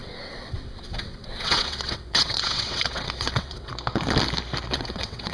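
Rummaging by hand: irregular crinkling and rustling with scattered light knocks and clicks.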